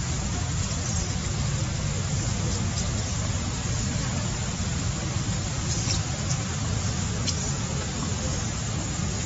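Insects trilling steadily at one high pitch, over a low rumble, with a few faint ticks.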